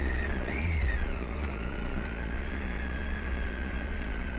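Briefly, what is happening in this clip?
Motorcycle engine running steadily on a ride over a cobbled road, with rumble from the tyres on the cobbles.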